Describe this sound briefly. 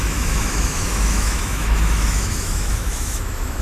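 Aerosol spray-paint can hissing in on-and-off spurts as paint is laid on a concrete wall, with short breaks between strokes. Underneath runs a steady low rumble, the loudest part of the sound.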